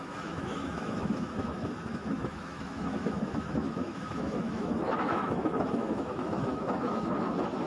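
Vehicle engine running steadily with road rumble and wind buffeting, heard from on board an open-sided vehicle on the move, with a thin steady whine running through it; a brief louder swell comes about five seconds in.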